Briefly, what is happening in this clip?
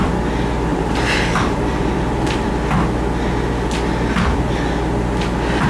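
Bare feet landing squat jumps on a yoga mat over a tile floor.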